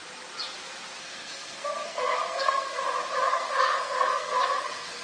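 A loud, pitched animal call that pulses rapidly. It starts about one and a half seconds in and breaks off briefly near the end before going on.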